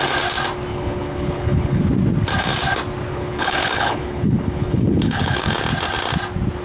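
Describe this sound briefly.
Arc welder crackling in four short bursts, stitch-welding rust repairs in the sheet metal of a Rambler American's engine bay, with a steady hum underneath.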